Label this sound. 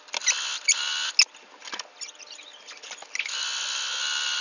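sewing machine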